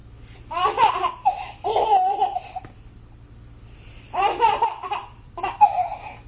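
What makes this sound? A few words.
baby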